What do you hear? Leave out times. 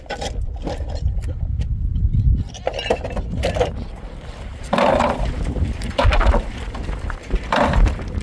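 Firewood being chopped with an axe.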